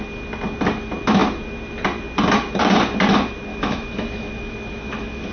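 Small metallic clicks, knocks and rattles of a 6 mm hex wrench and the saddlebag mounting bolts being worked loose and handled inside a motorcycle saddlebag. The sounds come irregularly, busiest between about a half and three seconds in, over a faint steady hum.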